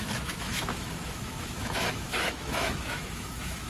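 Hose stream of water spraying onto a burning RV wreck over the steady low running of the fire engine's pump, with three short, louder rushes of noise about two to three seconds in.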